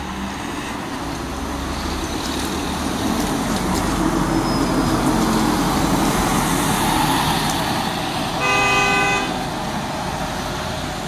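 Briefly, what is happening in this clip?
Scania N94UB double-decker bus with its diesel engine running, growing louder as it approaches and passes.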